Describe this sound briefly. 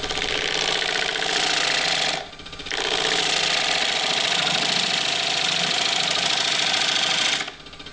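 Turning tool cutting the outside of a green walnut bowl spinning on a wood lathe: a steady hiss and rasp of wet shavings peeling off, with the lathe's motor running underneath. The cut lifts off briefly a few times and resumes.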